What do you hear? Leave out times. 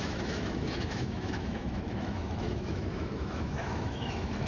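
Loaded log flatcars of a long freight train rolling past at close range: steel wheels rumbling and clacking over the rail joints without a break, with now and then a faint high wheel squeal.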